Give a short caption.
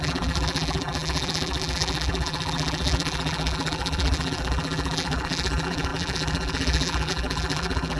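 Vibratory plate compactor's small engine running steadily, with a fast rattling pound from the vibrating plate on the dirt.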